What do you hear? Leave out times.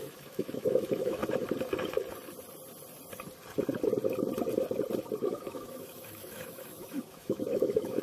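Scuba diver's exhaled bubbles rushing out of the regulator, recorded underwater.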